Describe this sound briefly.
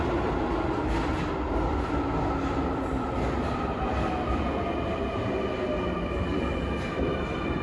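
A Keio Line electric train pulls into an underground subway platform.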